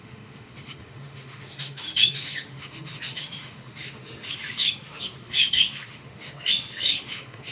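Small caged finches calling: repeated short chirps and squeaks from several birds, coming in quick clusters from about one and a half seconds in.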